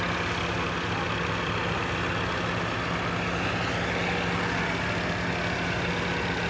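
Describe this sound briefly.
Heavy diesel engines running steadily under load as a Massey Ferguson tractor tows a combine harvester that is stuck in a wet rice paddy.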